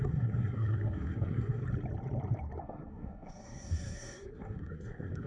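Scuba breathing through a regulator, heard underwater. A low burble of exhaled bubbles runs for about two seconds, then a hissing inhale comes about three and a half seconds in.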